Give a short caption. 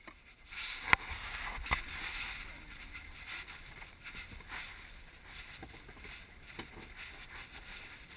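Knocks and rustling inside a parked car.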